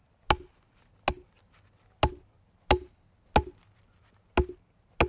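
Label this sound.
hatchet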